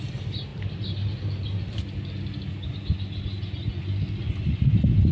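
Outdoor ambience: a steady low rumble with faint bird chirps, and a short louder rustle or knock about five seconds in.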